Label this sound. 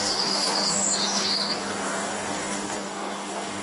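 bird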